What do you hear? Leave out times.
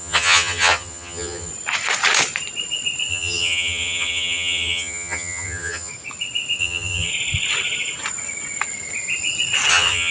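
Footsteps crunching through dry leaf litter and twigs.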